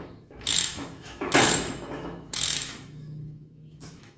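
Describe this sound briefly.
Ratchet wrench clicking in several separate strokes as a socket turns a bicycle's rear axle nut.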